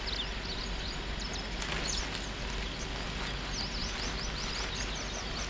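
Steady outdoor background noise with many short, high, quick chirps of small birds scattered throughout.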